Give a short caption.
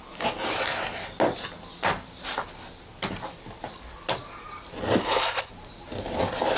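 Knife working through raw meat on a cutting board: slicing and scraping strokes.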